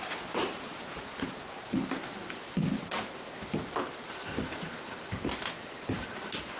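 Footsteps and small knocks in a quiet room: irregular clicks and soft thumps, roughly one or two a second.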